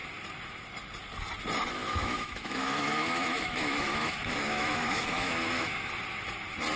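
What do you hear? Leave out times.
2008 Suzuki RM250's two-stroke single-cylinder engine revving up and down as the bike is ridden hard on a dirt trail.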